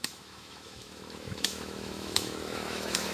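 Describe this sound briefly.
Long flexible sticks whipped down onto the shallow water of a flooded rice paddy: about ten sharp slapping cracks at irregular intervals.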